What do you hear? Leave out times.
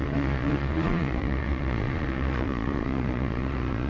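Ski-Doo Summit X 165 Turbo snowmobile's turbocharged two-stroke 850 engine running under way through snow, its pitch rising and falling again and again as the throttle is worked.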